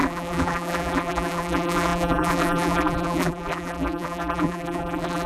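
Bicycle riding over a paved path, its tyres rumbling and the frame rattling and jolting, with wind on a handlebar-mounted microphone and a steady hum underneath.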